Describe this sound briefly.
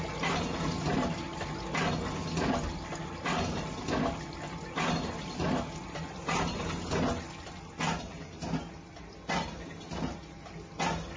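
Ruhle IR56 meat injector running.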